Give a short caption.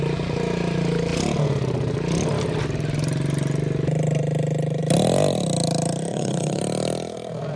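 The 125cc four-stroke single-cylinder engine of a small drift kart with a manual four-speed gearbox, running and revving as it is driven, its pitch rising and falling with throttle and gear changes.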